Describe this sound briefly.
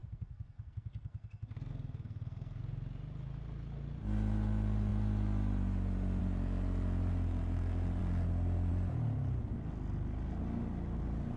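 ATV engine idling.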